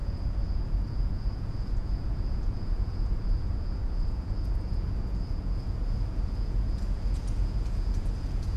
Punto Franco Nord, Trieste, Italy - night ambience
night ambience at former stables building
(SD702, NT1A AB)
10 September 2013, 00:30